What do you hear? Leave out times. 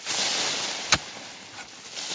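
Short-handled hoe chopping into soil, about five sharp strikes at uneven intervals, with loosened earth and roots rustling and scraping between the blows.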